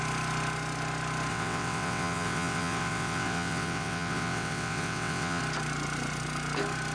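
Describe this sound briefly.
Small gasoline engine of a County Line 25-ton log splitter running at a steady speed.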